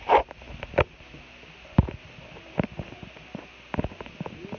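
Handling noise from a phone being moved and set up on a table: a short rustle near the start, then scattered knocks and bumps every second or so.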